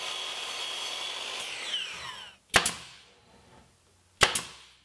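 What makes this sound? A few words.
drill and table saw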